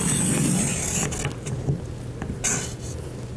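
Felt-tip marker drawn along paper, tracing an outline: faint scratching strokes with a few small ticks.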